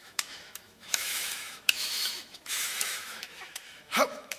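Heavy breathing into a body-worn microphone while juggling axes, with sharp taps about once a second as the wooden handles are caught. A short vocal grunt comes near the end.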